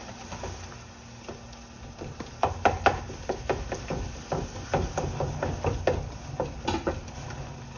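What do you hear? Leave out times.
Frozen green peas poured from a plastic bag rattle into a bowl of frozen vegetables in bursts of rapid clicking, with the bag crinkling.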